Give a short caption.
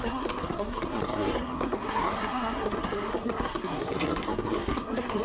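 Goat Power Motor Goat fat-tyre electric bike climbing a steep dirt trail: tyres crunching and knocking over gravel and ruts under a steady rumble, with no pauses.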